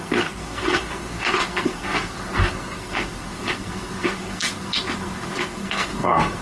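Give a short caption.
A thick-cut Slabs potato crisp being bitten into and chewed.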